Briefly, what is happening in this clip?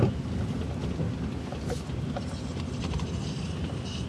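Car rolling slowly along a dirt driveway, heard from inside the cabin.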